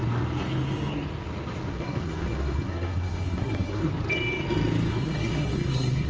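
City street traffic: car and motorcycle engines running as vehicles pass close by, with a steady low rumble. A brief high-pitched tone sounds about four and a half seconds in.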